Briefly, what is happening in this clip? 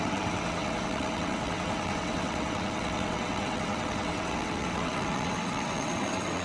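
Volvo Penta D12-450, a 12-litre inline-six turbo diesel marine engine, running steadily at close range.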